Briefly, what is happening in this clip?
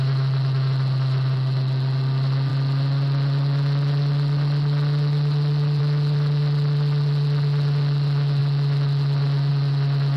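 Motorcycle engine running at a steady cruise.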